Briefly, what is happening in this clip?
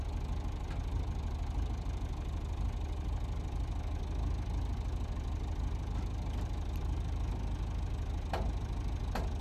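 A steady engine drone that keeps an even level throughout.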